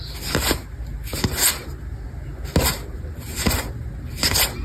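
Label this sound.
trading cards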